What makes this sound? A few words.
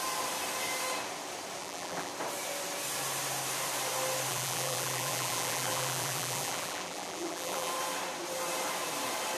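woodworking machine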